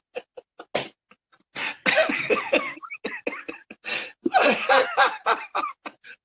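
A man laughing hard and helplessly, in breathless bursts: a quick run of short gasping pulses at first, a sharp outburst about half a second in, then longer wheezing cackles with pauses between.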